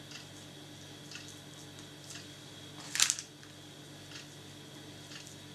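Raw meat strips handled on a layer of minced meat: quiet, with one brief soft rustle about three seconds in. Under it run a steady low hum and a faint tick about once a second.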